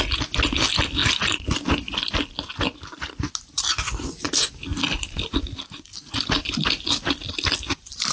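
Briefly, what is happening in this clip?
Close-miked mukbang eating sounds: a person chewing a mouthful of spicy food, full of small wet clicks and crunches.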